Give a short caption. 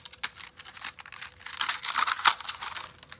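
Clear plastic clamshell packaging being handled and crinkled, with scattered clicks and taps.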